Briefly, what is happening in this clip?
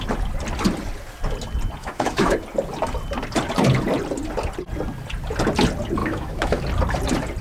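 Small waves lapping and slapping irregularly against the hull of an anchored aluminium tinny, over a low rumble of wind on the microphone.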